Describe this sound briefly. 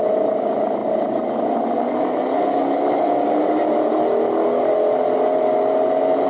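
Pure stock race car's engine heard from inside the cockpit, rising and falling in pitch as it accelerates and backs off.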